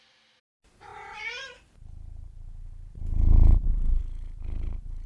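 An animal's short, wavering call, then a low, pulsing, purr-like rumble close to the microphone that is loudest about three and a half seconds in.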